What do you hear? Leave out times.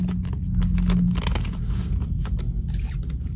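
A trading card being slid into a clear plastic penny sleeve: light plastic rustling and crinkling with many small clicks and taps of card and sleeve handling.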